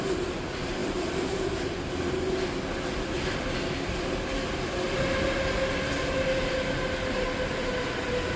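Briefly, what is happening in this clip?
Moscow metro 81-717/714 ('nomernoy') train heard from inside the car.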